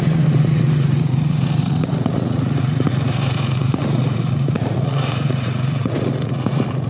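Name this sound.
fireworks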